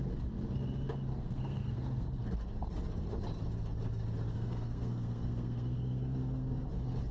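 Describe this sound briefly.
Stock car engine running under racing load, heard from inside the stripped cabin. It runs loud and continuous, its pitch rising and falling as the driver accelerates, lifts and shifts.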